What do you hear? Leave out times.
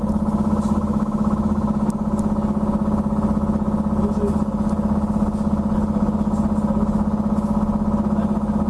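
Inside a moving UTTZ Gorozhanin trolleybus: a steady electric hum held at one unchanging pitch, over a low road rumble. A few faint light rattles are heard.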